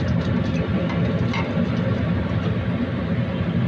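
Steady low background hum with a few faint soft taps, one about one and a half seconds in, as fried gulab jamun balls are put one by one into sugar syrup in an iron kadhai.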